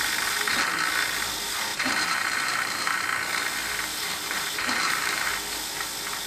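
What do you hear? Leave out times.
Bench grinder's wire wheel scouring rust and scale off an antique steel axe head: a continuous scratchy rasp over the motor's steady hum, swelling and easing in turns as the head is pressed against the wheel and shifted.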